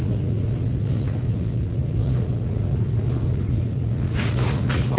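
Steady low hum, then about five seconds in a single sharp impact of a baseball bat hitting a ball on a swing.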